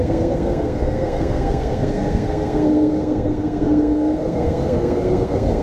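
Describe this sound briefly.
Electric go-kart motor whining, its pitch rising and falling as the kart speeds up on straights and slows for corners, over a steady rumble of hard tyres on a concrete floor.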